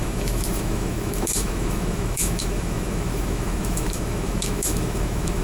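A few faint, sharp plastic clicks and taps, irregularly spaced, as a small replacement nib is handled and pushed into a drawing-tablet stylus.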